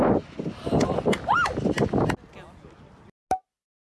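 Voices of a few people without clear words, with several sharp knocks and a brief rising-and-falling whoop in the middle. The sound stops abruptly, and a single short click follows near the end.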